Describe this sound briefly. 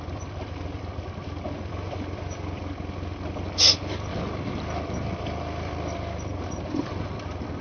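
Small motorcycle engine running steadily at low speed, with a constant low hum and wind noise.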